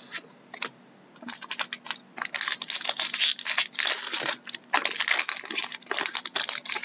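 Foil wrapper of a 2012-13 Fleer Retro hockey card pack being torn open and crumpled by hand. A brief rustle comes at the start, then a dense run of crinkling and crackling from about one and a half seconds in until near the end.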